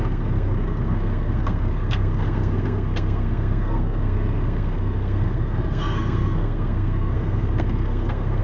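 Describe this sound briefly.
Semi-truck diesel engine idling steadily, heard from inside the cab, with a few light clicks and knocks from handling things in the cab.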